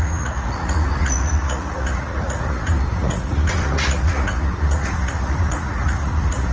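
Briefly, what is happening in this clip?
Antique Lenzkirch-style German mantel clock by Mueller & Co ticking steadily as its pendulum swings, with a few louder clicks among the even ticks.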